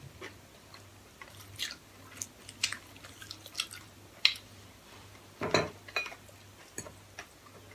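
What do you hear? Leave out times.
Close-up eating sounds: chewing, with forks and spoons clinking and scraping against ceramic plates now and then.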